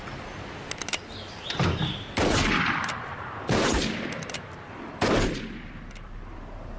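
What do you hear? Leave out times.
Revolver gunshots: one sharp shot.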